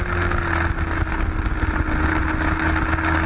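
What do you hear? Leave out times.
Middleweight superbike engine heard on board at racing speed, under heavy wind rush.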